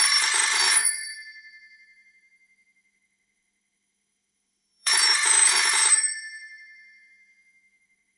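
Telephone bell ringing twice, about five seconds apart: each ring is a rapid jangle about a second long that fades out over the next two seconds.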